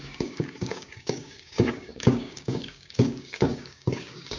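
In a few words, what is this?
spoon and bowl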